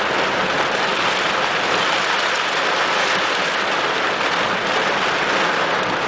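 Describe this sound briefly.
Heavy rain falling on a car's roof and windows, heard from inside the car.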